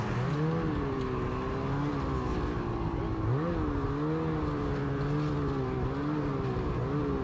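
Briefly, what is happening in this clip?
Snowmobile engines revving across several cuts.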